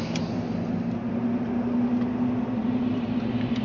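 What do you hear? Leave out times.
A car driving at a steady speed, its engine and road noise making a steady hum.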